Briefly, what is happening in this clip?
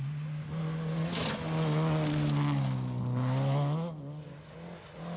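Rally car engines at full throttle on a gravel stage, the pitch climbing and dropping over and over with gear changes and lifts for corners. The sound swells loud several times as cars come near and pass.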